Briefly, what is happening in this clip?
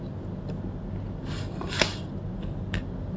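Scattered sharp plastic clicks and short rubbing noises as fingers press buttons on and handle BSIDE ESR02 Pro component testers, over a faint steady low hum.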